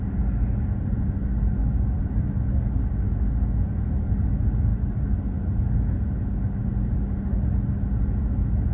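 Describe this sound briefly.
Steady low rumble and hum of a container ship under way at sea, holding at an even level throughout.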